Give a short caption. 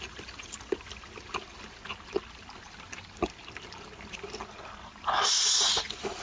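Close-miked chewing of a large beef tendon meatball, with many small wet mouth clicks.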